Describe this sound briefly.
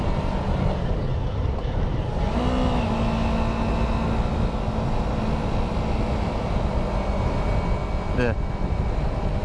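Yamaha YZF-R3's 321 cc parallel-twin engine running at a steady cruise, heard from the rider's seat with wind noise.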